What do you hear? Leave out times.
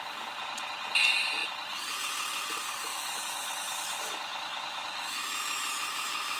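Drive motors of a homemade RC excavator chassis turning roller chains, sprockets and plastic tracks: a steady whine over a chain-and-track rattle.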